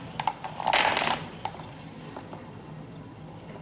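Crank of a Thales A pinwheel mechanical calculator turned anticlockwise for a subtraction: a few light mechanical clicks and one short, loud rattle of the mechanism about a second in.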